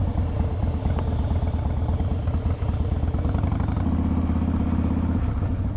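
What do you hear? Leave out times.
Cruiser motorcycle engine running at low speed, steady and loud, with the throttle easing off and picking up again a few times as it rolls slowly along.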